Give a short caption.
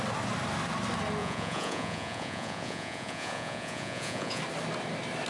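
Plastic side fairing panels of a Kawasaki motorcycle being handled and pressed into place by hand, with a few sharp clicks, over a steady low hum.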